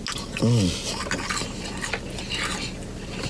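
A person eating french fries: a sharp crisp bite, then a short hummed "mm", then faint chewing.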